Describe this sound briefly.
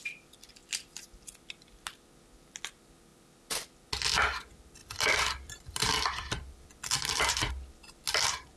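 Chef's knife cutting a green bell pepper on an end-grain wooden cutting board: crisp crunching cuts, each with a dull knock of the blade on the wood.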